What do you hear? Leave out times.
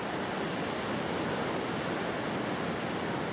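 Ocean surf: a steady, even rush of waves with no distinct breaks.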